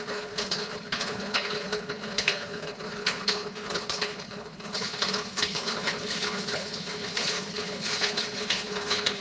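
Thin stream of filtered water from a countertop carbon filter's spout running into a stainless steel sink, a steady, irregular crackling spatter.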